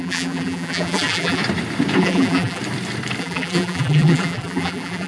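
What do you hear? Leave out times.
Excavator bucket tipping sand and gravel into a dump truck bed.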